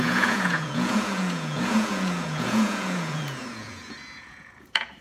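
Pampered Chef Deluxe Cooking Blender pulsing heavy cream and chocolate pudding mix into mousse. The motor starts abruptly and its pitch rises and falls about five times, then winds down and stops about four seconds in. A sharp knock follows near the end.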